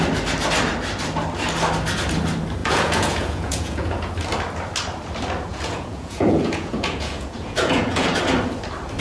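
Rustling and scraping of a vinyl decal, its paper transfer sheet and blue painter's tape being handled and pressed by hand against a glass door, in a series of short strokes, with one sharp knock on the door about two-thirds of the way through.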